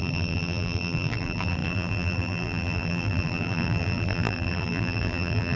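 Insects droning steadily at a constant high pitch, with a few faint clicks.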